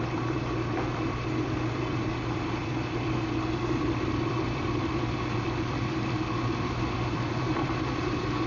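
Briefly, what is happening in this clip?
Vintage Dumore grinder motor, a capacitor-connected single-phase induction motor, running with a steady electrical hum and drone. It turns below full speed because a current-limiting resistor in series holds it to 8 amps.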